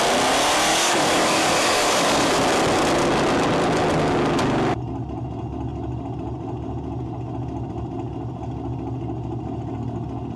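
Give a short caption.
Fifth-generation Camaro SS 6.2-litre V8 accelerating hard with a loud exhaust.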